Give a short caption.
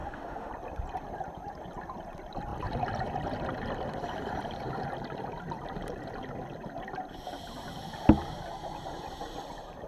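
Scuba regulator breathing heard underwater.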